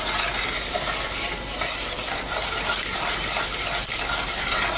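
A wooden spoon stirring and scraping through hot brown butter and cinnamon sugar in a stainless steel saucepan, with a faint sizzle from the butter, as the sugar dissolves into a caramel-like sauce.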